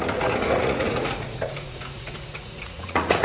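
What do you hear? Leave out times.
Forklift forks lowering a stripped riding-mower frame.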